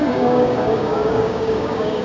Soundscapes > Urban
Loud India (Puja time, night flow) Uttaranchal India Rishikesh Swargashram
Sound recorded in India where I explores the loudness produced by human activity, machines and environments in relation with society, religion and traditional culture.
bells, Hindu, Hinduism, Temple, Yoga